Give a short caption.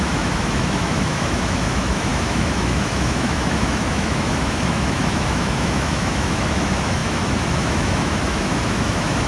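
The swollen, muddy Katsura River in spate.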